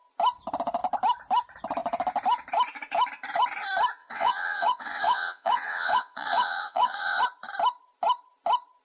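White-breasted waterhen calls played as a bird-lure recording: short 'kwak' notes repeated evenly about two a second. About half a second in they are joined by a fast rattling call, then a louder chorus of higher calls that dies away about seven and a half seconds in.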